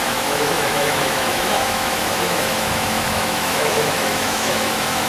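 Steady outdoor background noise: an even rush with a faint steady hum running through it.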